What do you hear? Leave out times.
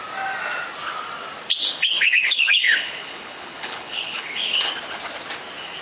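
Red-whiskered bulbul calling.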